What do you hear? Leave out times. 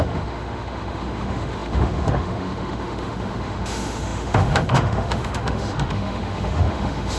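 Volvo WXLL rear-loader garbage truck with a Heil 5000 body idling at the curb, its diesel engine humming steadily, with several louder stretches and a few short hisses of air as yard-waste carts are emptied into the hopper by hand.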